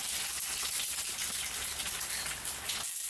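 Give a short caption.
Steady rain falling.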